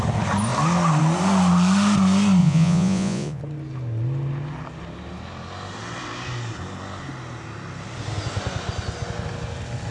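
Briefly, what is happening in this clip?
Rally cars at full speed on a tarmac stage, engines revving up and down sharply with throttle lifts and gear changes. First comes a close, loud car, a Ford Escort RS Cosworth.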